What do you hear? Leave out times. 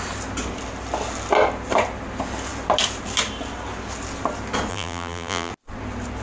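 A hand kneading and pressing a ground mutton and chana dal shami kabab mixture in a bowl.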